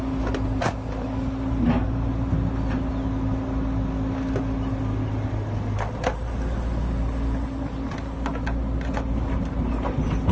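Excavator working: its diesel engine runs steadily under load while the boom and bucket move soil, with several sharp metal clanks from the bucket and linkage.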